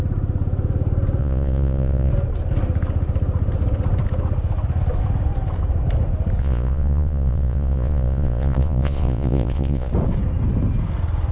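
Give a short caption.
A vehicle driving along a road: a steady low engine rumble with road noise, unchanging throughout.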